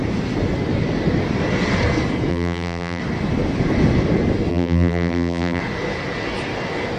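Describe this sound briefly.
Twin rear-mounted turbofan engines of a business jet running at idle: a steady rumble with a thin high whine held on one pitch and a fainter lower hum.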